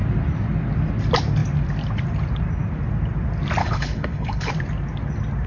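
Water splashing and trickling, with short splashes about a second in and again around four seconds in, over a steady low rumble.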